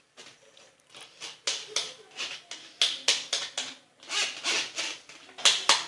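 Plastic sieve being shaken and scraped to empty boiled flaxseeds onto a cloth: an irregular run of short scraping and rustling strokes.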